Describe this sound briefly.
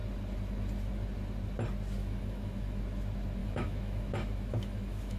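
Metal tools clinking and knocking against a barber chair's hydraulic lift cylinder as it is worked on by hand.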